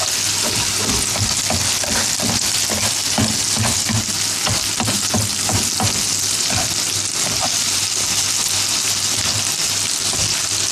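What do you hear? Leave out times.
Oil sizzling steadily in a frying pan under an egg, sausage and pepper omelette mixture.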